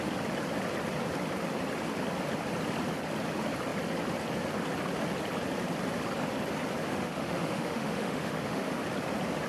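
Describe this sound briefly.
Small stream babbling as it spills over a low rock ledge into a shallow pool: a steady, even rush of water.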